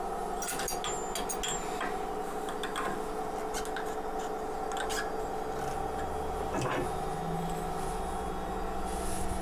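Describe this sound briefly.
Bottle-jack hydraulic shop press at work, pressing a ball bearing back onto an angle grinder armature shaft.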